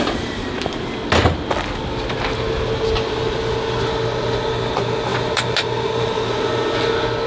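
One sharp clunk about a second in as the RV's pass-through storage compartment door is opened, then a steady electrical hum with a few light clicks around the middle.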